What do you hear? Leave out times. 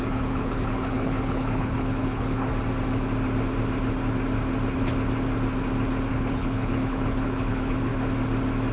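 Mercedes-Benz city bus diesel engine heard from the driver's seat as the bus drives a short way and stops.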